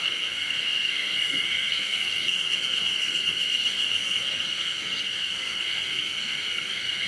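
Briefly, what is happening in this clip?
A steady, high-pitched insect chorus: several thin tones held together without a break.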